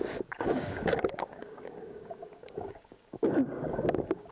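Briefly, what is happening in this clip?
Underwater bubbling and gurgling, heard through an underwater camera housing.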